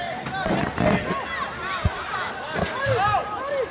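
Distant voices of players and spectators calling out across an outdoor soccer pitch, scattered and overlapping, with a sharp knock about two seconds in.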